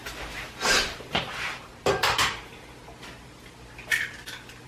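Kitchen clatter at the counter: a few short knocks and clinks of dishes and utensils, the loudest cluster about two seconds in.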